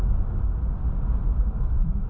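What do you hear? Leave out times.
An older car's engine and road noise heard from inside the cabin while driving: a steady, loud low rumble, with the engine note shifting slightly in pitch.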